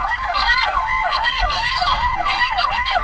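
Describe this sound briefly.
Ambulance siren sounding a fast yelp without a break.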